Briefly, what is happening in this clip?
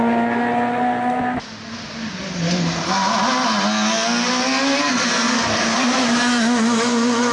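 Rally car engines running hard at high revs as cars drive through a stage one after another. The pitch climbs steadily in each gear and falls back at each change.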